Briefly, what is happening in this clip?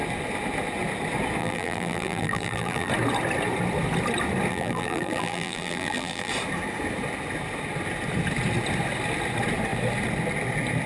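Scuba regulator breathing heard underwater.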